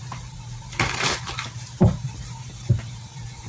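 A deck of tarot cards being shuffled by hand: a few short taps and a brief rustle of cards about a second in.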